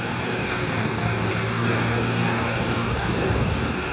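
Caterpillar 345C hydraulic excavator's diesel engine running steadily under load while it digs rock and loads a dump truck: a loud, even drone with a deep hum.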